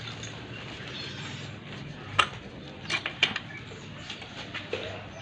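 A few sharp metallic clicks and clinks from tools and bolts while the carburettor is being unbolted from an old trail motorcycle engine, with birds calling in the background.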